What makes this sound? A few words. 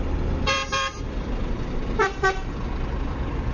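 truck engine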